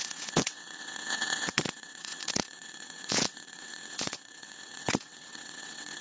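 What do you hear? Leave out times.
High-voltage spark gap of an air-cored Don Smith-style resonant step-up coil running with a steady hiss and high buzz, broken by many irregular sharp snaps as sparks jump from a terminal strip to a hand-held probe.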